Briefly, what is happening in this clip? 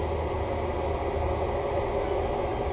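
Steady low rumble with a faint hiss over it, unchanging in level.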